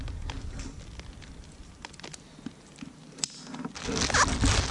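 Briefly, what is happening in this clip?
Bubble wrap crinkling and rustling as a wrapped exhaust muffler is handled.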